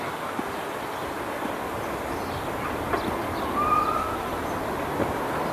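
Steady open-air background hiss with one short, level bird call about three and a half seconds in.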